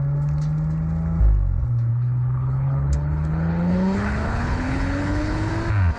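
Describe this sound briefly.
Exhaust of an Audi RS5's twin-turbo V6 under hard acceleration, the pitch climbing through each gear and dropping sharply at four quick upshifts. Wind rushes over the microphone as the speed builds, and both settle after the last shift.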